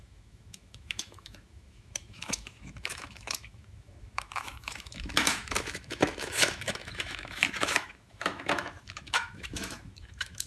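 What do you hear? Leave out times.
Trading-card deck packaging being opened by hand: the cardboard box cut with a box cutter and the cellophane wrap torn off the card stack, making irregular crinkling, tearing and clicking.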